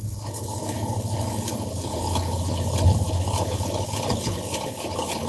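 The winding gear of a 1:15 model Watt whim engine running as it lowers the bucket over the headframe pulley: a steady mechanical running sound with faint rapid clicking.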